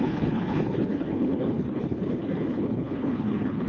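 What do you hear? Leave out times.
Boeing 777 twin-jet on final approach passing close overhead.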